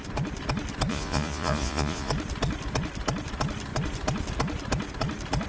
Burniston, UK - Stationary Engine ... Burniston and District Fair ...
Bamford Stationary Engine ... built in the 1940s ..? used to power pumps ... generators ... farm machinery ... open lavalier mics clipped to baseball cap ... warm sunny afternoon ...
29 August